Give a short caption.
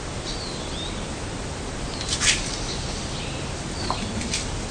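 Birds chirping in short, scattered calls over a steady low outdoor rumble.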